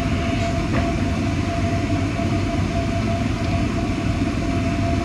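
Steady low mechanical hum, like an appliance or fan running, with a faint steady whine over it.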